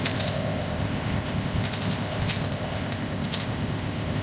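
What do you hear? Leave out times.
Scania N94UB single-deck bus heard from inside the passenger saloon while driving: a steady low engine drone with a fainter whine that rises and falls with road speed, and occasional clicks and rattles.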